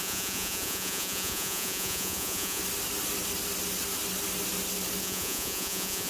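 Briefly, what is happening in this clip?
Okuma CNC lathe cutting a spinning part under flood coolant: a steady hiss of coolant spray over the even hum of the running machine.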